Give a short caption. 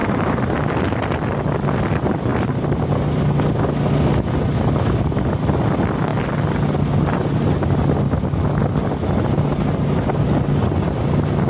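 Motorcycle engine running steadily while riding along a road, with wind buffeting the microphone.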